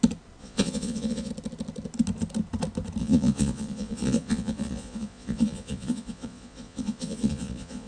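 Typing on a computer keyboard: a run of quick, irregular key clicks with a brief pause about a second in, over a steady low hum.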